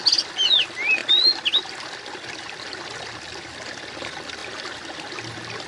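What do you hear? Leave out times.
Oriental magpie-robin (kacer) singing.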